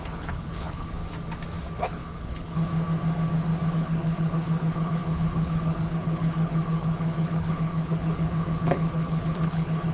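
A low mechanical hum with a fast, even pulse comes in about two and a half seconds in and runs on steadily. A couple of soft knocks sound as a box is handled.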